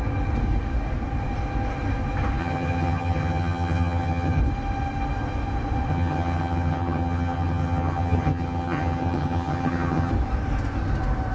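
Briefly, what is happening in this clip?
Sydney Monorail electric train running, heard from inside the car.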